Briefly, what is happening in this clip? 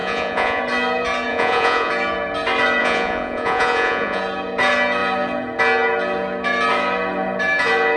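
Full peal of four swinging church bells, tuned g', B (German h'), d'' and e'', which are out of tune with one another; they are Oberascher bells cast after the war, about 1,300 kg together.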